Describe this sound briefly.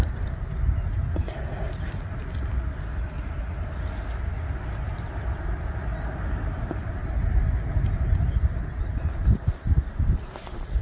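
Hands digging in garden soil and wood-chip mulch and tugging at a deep plant root: soft scraping and crumbling of dirt with scattered small clicks and crackles, over a steady low rumble.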